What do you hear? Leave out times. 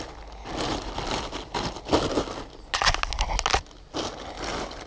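Plastic sheeting being pulled and pressed into place by gloved hands, crinkling and rustling irregularly.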